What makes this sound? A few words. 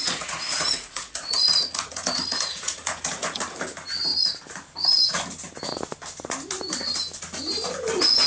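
pigeon squab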